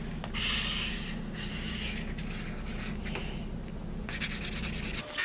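Felt-tip markers scratching and rubbing across a paper plate in short strokes as lines are drawn. About four and a half seconds in, a much louder hissing sound starts abruptly.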